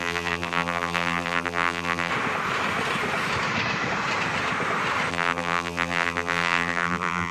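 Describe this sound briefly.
WDG-3A ALCO diesel locomotive, with its 16-cylinder ALCO 251 engine, running hard past at close range.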